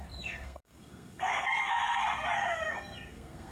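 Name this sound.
rooster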